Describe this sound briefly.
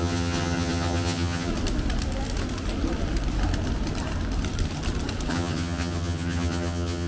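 Wet city street ambience with a flock of feral pigeons cooing close by, among many light ticks and taps, over passers-by's voices and a steady low rumble of the city.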